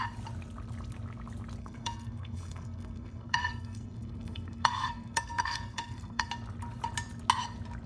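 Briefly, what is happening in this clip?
Spoon scraping and knocking against a small pan, emptying fried mustard seeds, shallots and curry leaves into a curry pot: a series of short ringing clinks in irregular clusters, over a steady low hum.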